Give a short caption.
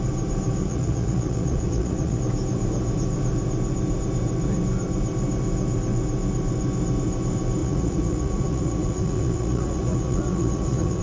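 Helicopter turbine engine and rotor running steadily: a constant low drone with a steady high whine over it.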